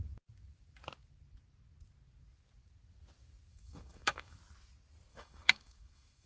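Footsteps on loose rocky scree: a few sharp clicks and crunches of stones shifting and knocking together underfoot, the loudest a little over four and five and a half seconds in, over a faint low rumble.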